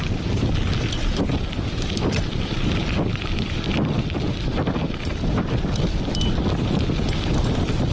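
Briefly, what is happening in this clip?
Wind buffeting the microphone over the rumble of a mountain bike's tyres on a loose dirt and gravel descent, with frequent rattles and knocks from the bike as it rides over the rough ground. Short faint high squeaks come through now and then.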